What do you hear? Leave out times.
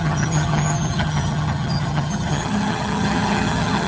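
Caterpillar D6R XL bulldozer's diesel engine running steadily under load.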